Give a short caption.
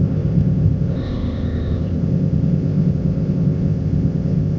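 Cabin noise of a Boeing 737-700 taking off and climbing out: its CFM56-7B turbofans at takeoff thrust and the rush of air make a loud, steady rumble with a faint steady hum above it.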